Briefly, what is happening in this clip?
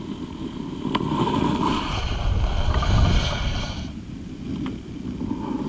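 Wind buffeting a microphone sitting low on the ice, in rising and falling gusts, mixed with the scrape of ice-skate blades across the ice as the kitewing skater sails past; a few sharp ticks stand out.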